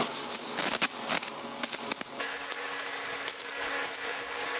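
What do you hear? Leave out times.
Compressed-air blow gun hissing as it blows rinse water off cleaned carburetor parts.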